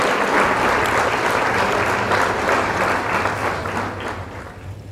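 Concert audience applauding after a recorded soprano aria, the clapping fading out over the last second or so.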